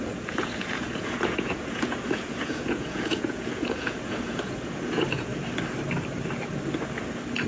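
A man biting into a Whopper burger and chewing the mouthful: faint, irregular small clicks and crunches, a few of them louder.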